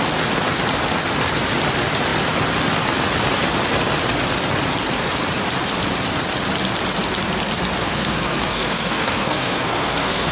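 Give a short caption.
Heavy rain pouring onto a waterlogged street and pavement: a loud, steady hiss of downpour.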